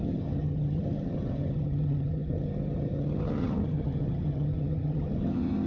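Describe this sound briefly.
Motorcycle engine running hard under a rider off-road, its pitch rising and falling again and again as the throttle is opened and closed, with a few sharp knocks from the rough track.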